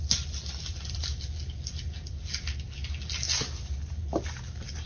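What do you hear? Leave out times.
Clear plastic protective wrap on a leather handbag's handles crinkling and rustling as the bag is handled.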